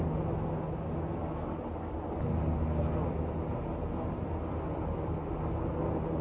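Military helicopter running with its turbine and rotor making a loud, steady low drone that swells a little about two seconds in.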